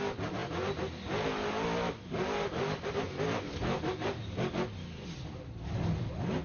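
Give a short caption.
Monster truck engine heard from the cab, revving hard again and again with its pitch sweeping up and down.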